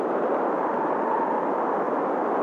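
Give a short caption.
Wind rushing over the microphone of a camera mounted on a hang glider in flight, a steady noisy rumble.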